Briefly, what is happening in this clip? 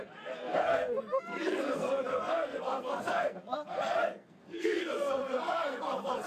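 A group of French football supporters chanting and shouting together in a crowded train carriage, many male voices at once and loud.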